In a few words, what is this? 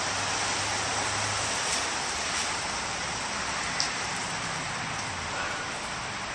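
background noise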